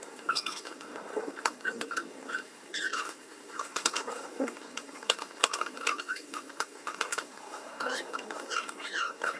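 Collapsible plastic storage box being unfolded and its panels and clips pressed into place: many sharp plastic clicks and snaps, mixed with short, high squeaks that bend up and down in pitch.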